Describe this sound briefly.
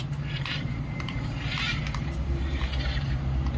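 Toy remote-control cement mixer truck driving: its small electric motor and plastic gears run with a steady low hum. Scattered clicks and short scratchy crunches come from the wheels and drivetrain as it moves over the gritty surface.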